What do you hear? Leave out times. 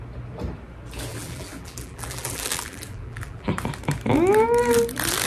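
Clear plastic wrapping crinkling in bursts as wrapped items are handled and pulled out of a box.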